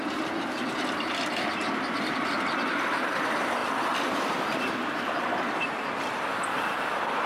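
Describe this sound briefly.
A red Tatra tram running past on street track.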